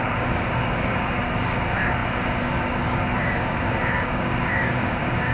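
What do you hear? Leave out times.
Steady mechanical hum and hiss with a low droning tone, unchanging throughout.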